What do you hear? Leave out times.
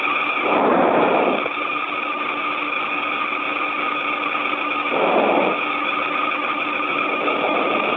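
Steady hiss with several constant hum-like tones from an open, band-limited broadcast audio line.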